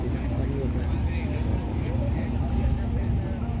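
Steady low rumble with faint voices of people talking in the background.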